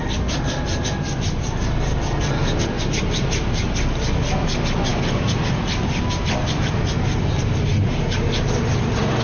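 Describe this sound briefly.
Fingers rubbing cream into the skin of the underarm, a fast, even, scratchy rubbing that keeps going without a break.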